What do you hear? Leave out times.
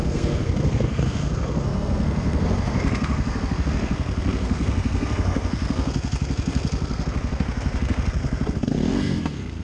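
Off-road dirt bike engine running steadily at low revs.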